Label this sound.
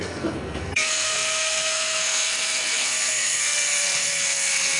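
hammer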